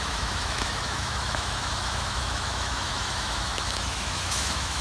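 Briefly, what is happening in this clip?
Steady outdoor background noise in a park: a low, fluctuating rumble under an even hiss.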